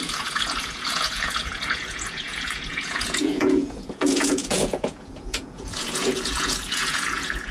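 Water pouring and splashing from a plastic watering can into empty pots sunk in a tomato grow bag, draining into the compost. About three and a half seconds in the pouring breaks off for a moment with a few knocks, then resumes.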